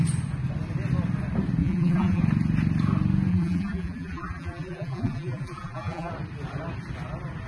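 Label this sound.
engine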